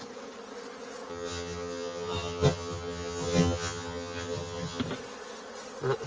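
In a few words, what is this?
honeybees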